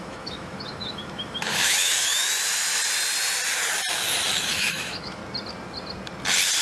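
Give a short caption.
Corded electric drill with a 1/8-inch bit drilling three pilot holes into a treated wooden 4x4 post.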